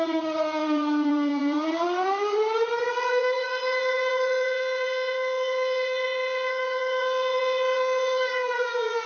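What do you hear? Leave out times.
French public warning siren sounding its monthly first-Wednesday test.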